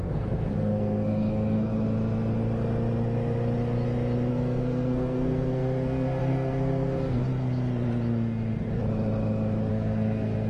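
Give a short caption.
2009 Honda CBR1000RR's inline-four engine and exhaust revving hard on the throttle.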